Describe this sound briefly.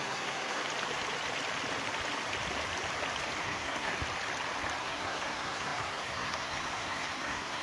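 Steady rush of a small waterfall splashing onto rocks and the shallow stream running over stones below it.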